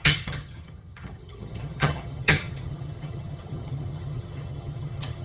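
Clicks and knocks of a kitchen cabinet door being offered up and clipped onto its concealed hinges, the sharpest click just after the start and a few more spread through. From about two seconds in, a steady low hum runs underneath.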